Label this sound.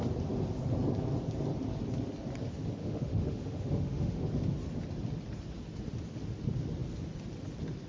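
thunderstorm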